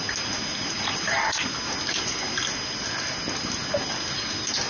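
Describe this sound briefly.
People eating rice by hand from metal plates: chewing, with a few short scrapes and faint clicks.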